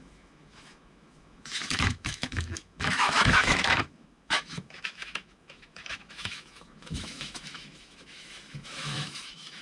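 Paper handling: a few sharp rustles, then a loud rough ripping sound of about a second, like a paper sheet being torn or peeled. After it come a few light clicks and softer paper rustling on the cutting mat.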